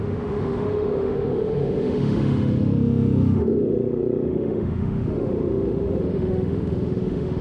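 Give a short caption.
Road traffic passing close by: cars and motorcycles go by one after another, their engine sound swelling and fading.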